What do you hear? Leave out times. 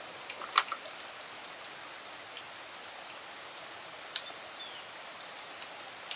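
Rainforest ambience.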